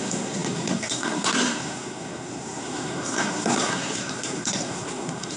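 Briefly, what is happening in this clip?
Light clicks and knocks of a laptop's copper heatsink-and-fan assembly and small tools being handled on a tabletop, with three sharper knocks.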